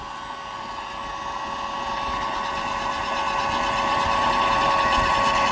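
Electric heat gun running on high: a steady blowing hiss with a faint motor whine, growing gradually louder. It is heating the spray adhesive under a worn sheet of sandpaper on an MDF board so the sheet will peel off.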